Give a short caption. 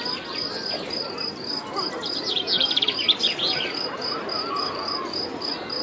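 Crickets chirping in a steady, rapid pulsed trill.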